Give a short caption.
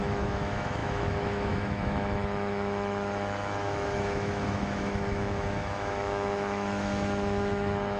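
Pterodactyl Ascender II ultralight's engine and propeller running steadily in cruise flight, a continuous drone with a slow, regular waver in its lower tones.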